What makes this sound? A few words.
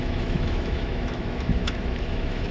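wrench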